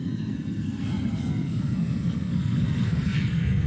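An aircraft's engine sound, a steady rumble that grows gradually louder as the aircraft approaches.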